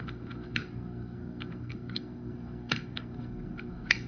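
Irregular light clicks and taps of small parts being handled, as gears are set back into a gel blaster's gearbox, about eight or nine clicks spread unevenly.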